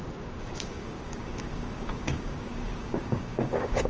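Scattered light clicks and taps of plastic toy parts and a Play-Doh tub being handled, sparse at first and coming closer together near the end.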